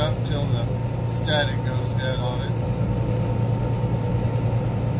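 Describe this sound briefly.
Semi truck's diesel engine and road noise heard inside the cab at highway speed: a steady low drone, with short bursts of talk coming and going over it.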